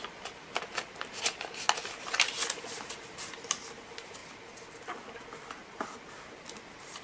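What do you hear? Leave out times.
Sheet of origami paper being folded and creased by hand on a tabletop.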